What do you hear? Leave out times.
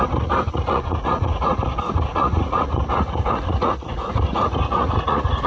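A coonhound panting quickly and steadily right beside the microphone.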